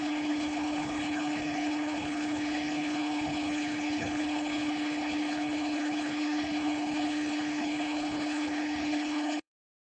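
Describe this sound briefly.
CNC router spindle running steadily with a constant whine while a V-bit engraves an HDF/MDF board.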